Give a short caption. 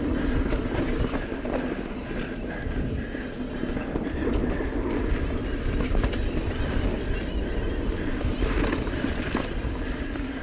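Mountain bike rolling fast down a dirt trail.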